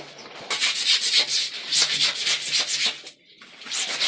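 Wet clothes being scrubbed by hand on a floor: quick back-and-forth rubbing strokes of fabric, about four or five a second, with a brief pause about three seconds in.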